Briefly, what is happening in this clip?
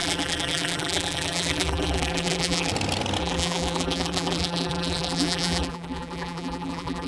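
Car engines and exhausts as several classic and muscle cars drive past one after another.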